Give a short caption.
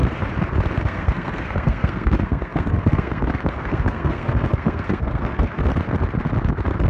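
Loud wind buffeting a phone microphone: a continuous rough rumble that does not let up.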